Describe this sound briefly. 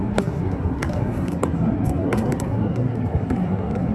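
Pickleball paddles hitting a plastic ball in a slow dink rally, with the ball bouncing on the asphalt court: sharp pocks and ticks at an irregular pace, some louder than others, over a steady low rumble.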